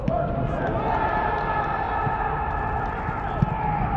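Several voices shouting in long, drawn-out cries as a penalty is saved and scrambled, with a few sharp thuds of a football being kicked, one near the end.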